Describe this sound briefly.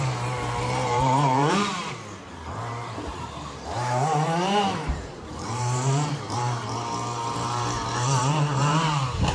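FG Marder RC buggy's 25 cc two-stroke petrol engine revving up and dropping back again and again as the buggy is driven.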